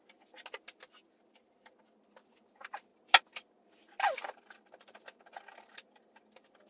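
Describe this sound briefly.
Scattered light clicks, knocks and scrapes of a paintbrush and wooden stair boxes being handled while the boxes are brushed with paint.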